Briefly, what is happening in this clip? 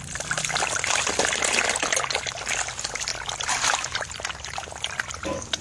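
Fish thrashing at the surface of a water-filled bucket: a busy patter of small splashes and trickling water.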